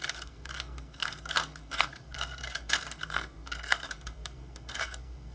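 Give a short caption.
Rubik's Cube layers being turned quickly by hand.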